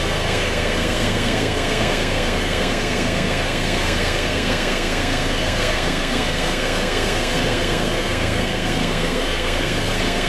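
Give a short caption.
Eurocopter EC135 T2i rescue helicopter running steadily on the ground before lift-off: its twin turbine engines, main rotor and shrouded fenestron tail rotor give an even, unbroken loud drone.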